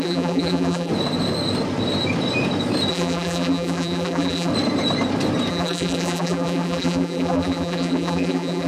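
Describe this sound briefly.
Crawler excavator travelling to pack down a rocky road: the diesel engine runs steadily under the high squeal and clanking of its steel tracks, heard from inside the cab.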